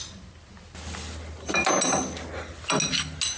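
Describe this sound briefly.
Irregular knocks and clatter of metal tools being handled: the clamp, timber block and socket wrench coming off the starter dog nut.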